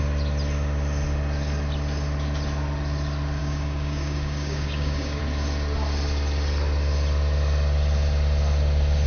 soulaniex: cow shed drone - KODAMA document
31 August, 16:43